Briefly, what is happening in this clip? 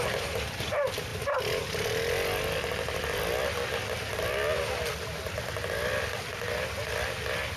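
Old single-cylinder trials motorcycle engines, a BSA among them, revving up and down as the bikes pick their way over rocks.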